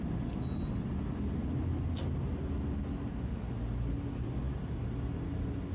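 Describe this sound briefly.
Steady low rumble of road traffic and vehicle engines.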